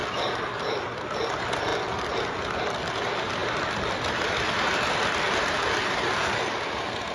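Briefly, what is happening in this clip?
Lionel model train cars rolling past close by: a steady rush of metal wheels on the track.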